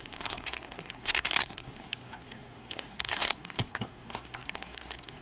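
Foil trading-card pack wrapper crinkling in the hands and being torn open, with two longer, louder bursts about a second and a half and about three seconds in.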